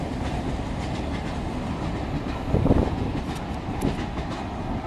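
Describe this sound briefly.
ICF electric multiple unit local train running past on a curved track.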